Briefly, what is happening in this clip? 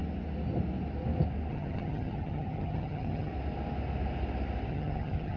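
Car driving in slow city traffic on a wet road: a steady low rumble of engine and tyres.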